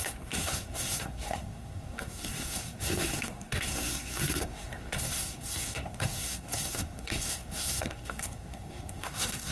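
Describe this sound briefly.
Hand roller (brayer) rolling acrylic paint out over a homemade gelli printing plate: repeated back-and-forth passes, each a rubbing hiss with sharp clicks.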